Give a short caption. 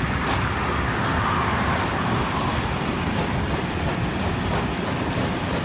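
Steady rumble and rattle of a steam-hauled train carriage running along the track, with occasional faint clicks of the wheels.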